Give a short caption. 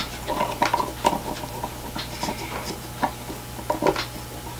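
Irregular small clicks and light taps from handling the small three-jaw chuck on a Dremel rotary tool, as a tiny drill bit is fitted and the jaws tightened by hand. The tool is not running.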